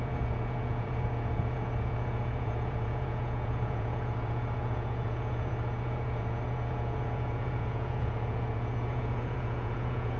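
Fire engine's diesel engine running steadily at a constant pitch, a continuous low drone as it pumps water to the hose lines.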